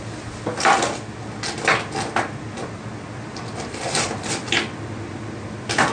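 Light clicks and clinks of small hard objects being picked up and set down on a work desk, about six in all, the loudest about half a second in.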